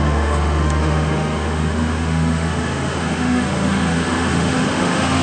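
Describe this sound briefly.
A CrossCountry Class 221 Super Voyager diesel multiple unit pulls out past at low speed with its underfloor diesel engines running hard.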